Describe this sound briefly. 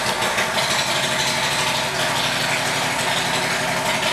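2011 Harley-Davidson Street Glide's V-twin engine, fitted with aftermarket Rinehart exhaust pipes, being started.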